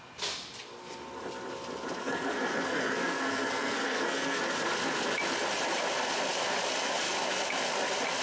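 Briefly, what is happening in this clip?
LeBlond NK heavy-duty engine lathe running, its large four-jaw chuck turning on the variable DC drive, with a steady mechanical rattle and hiss.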